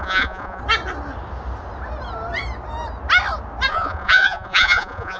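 German Shepherd puppy yelping: about nine short, high-pitched cries, each dropping in pitch, a few spaced out at first, then louder and coming quickly one after another in the second half.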